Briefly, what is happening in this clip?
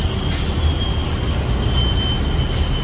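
Steady low rumble of background noise with a thin, steady high-pitched whine over it.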